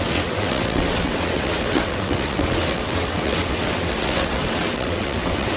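Paintbrush rubbing back and forth across a canvas board, blending wet acrylic paint: a steady run of short brush strokes, about three to four a second.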